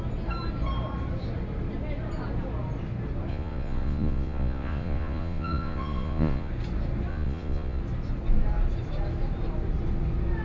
Qingdao E. Rd., Taipei City - In convenience stores
In convenience stores, Binaural recordings, Sony PCM D50 + Soundman OKM II
Zhongzheng District, Taipei City, Taiwan